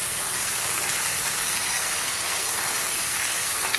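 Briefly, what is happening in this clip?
Garden hose jet spraying water onto a car's AC condenser fins and cooling fan.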